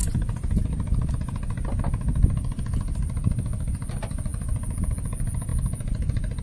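A small engine running steadily with a low rumble and an even pulse.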